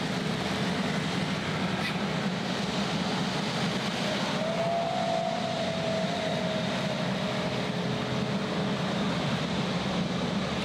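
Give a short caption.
Airbus A350 jet engines (Rolls-Royce Trent XWB) running as the airliner rolls out on the runway after landing, a steady, loud rumble with a faint hum.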